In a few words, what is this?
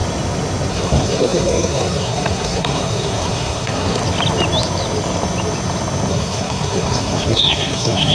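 wagtail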